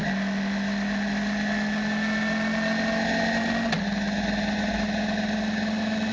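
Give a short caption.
Ginetta G40 race car's four-cylinder engine heard from inside the cockpit, running hard near the top of the rev range. Its pitch holds mostly steady, with short drops at each gear change.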